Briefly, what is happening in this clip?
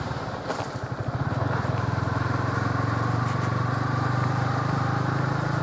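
Motorcycle engine running steadily as the bike rides along. The engine note drops away and picks up again a few times.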